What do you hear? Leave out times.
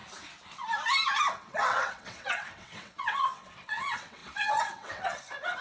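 Several excited dogs whining and yipping in greeting, short high cries that rise and fall in quick succession.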